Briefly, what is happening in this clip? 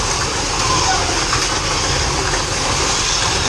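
Several FLY slot cars lapping a plastic Scalextric track: a steady whir of small electric motors and wheels running in the slots, with a few faint rising and falling motor whines and light clicks.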